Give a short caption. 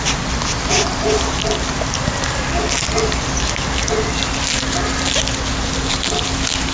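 Dogs grazing on a lawn: irregular small sharp snaps of grass being torn off, mixed with soft chewing.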